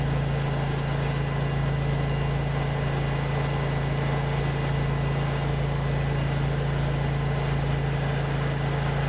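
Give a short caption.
Pressure washer's gas engine running steadily, with the even hiss of the high-pressure water spray.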